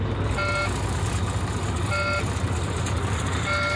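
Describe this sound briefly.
2006 Volvo truck's diesel engine idling just after starting.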